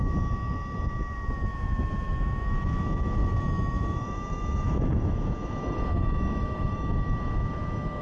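Wind rushing over the camera microphone of a paraglider in flight, a steady buffeting rumble. A steady high whistle-like tone runs through it the whole time.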